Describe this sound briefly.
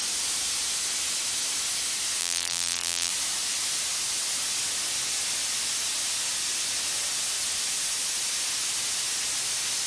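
Steam hissing steadily from a standing Metropolitan Railway steam tank locomotive, escaping low at its front. The hiss is loud and unchanging.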